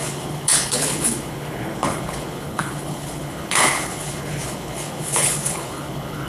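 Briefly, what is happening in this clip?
A metal spoon stirring in a stainless steel pot, scraping and clinking against the pot's sides at irregular intervals.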